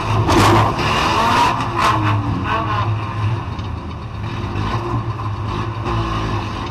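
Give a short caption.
Stripped-out banger race car's engine running and revving, heard from inside the bare cabin, with sharp bangs and knocks of car body metal several times.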